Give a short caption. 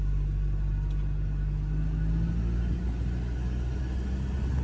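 Mercedes SLK 200 being driven with the roof down: a steady low engine and road drone with rushing air, heard from the open cabin.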